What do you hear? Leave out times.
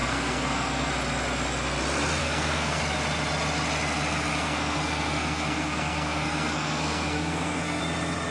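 Foton wheel loader's diesel engine running as the loader drives and works its bucket, its note rising and falling several times.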